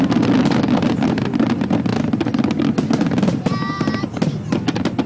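Fireworks bursting and crackling in quick succession, many sharp cracks over a steady low rumble, with a brief high held tone about three and a half seconds in.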